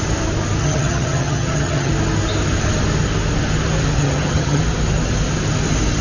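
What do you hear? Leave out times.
Steady indoor airport-terminal ambience: an even hiss over a low hum, with a faint thin high whine running through it.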